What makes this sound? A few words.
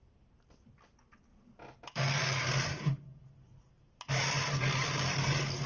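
RC toy motor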